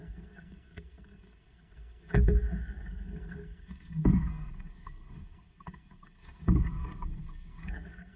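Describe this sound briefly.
Paddle strokes from an open canoe.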